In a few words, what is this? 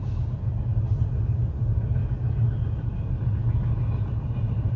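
road traffic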